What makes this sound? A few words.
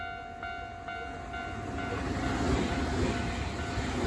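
train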